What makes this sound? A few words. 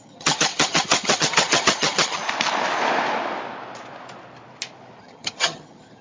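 machine gun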